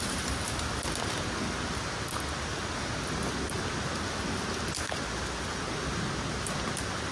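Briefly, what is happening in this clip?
Steady rushing outdoor background noise with about ten sharp, irregular clicks scattered through it.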